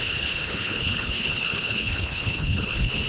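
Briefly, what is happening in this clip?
F-15 Eagle's twin jet engines at taxi power: a steady high-pitched whine over a rush of exhaust.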